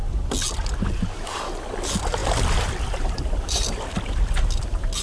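Wind rumbling on the microphone aboard a small boat on choppy sea, with short hissing splashes of water about every second and a half.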